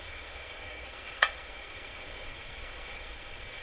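Curry chicken sizzling in a frying pan as chopped bell peppers and thyme are scraped in off a plate with a silicone spatula, the sizzle getting louder and uneven as they land. One sharp tap sounds about one and a half seconds in.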